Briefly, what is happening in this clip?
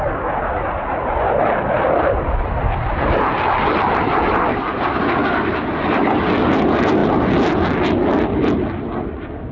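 A MiG-21 LanceR C's single turbojet roars steadily as the fighter flies its display.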